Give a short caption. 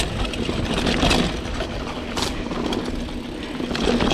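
Trek Marlin 7 hardtail mountain bike rolling fast down dirt singletrack. Its tyres rush over the dirt, and the bike knocks and rattles over bumps many times.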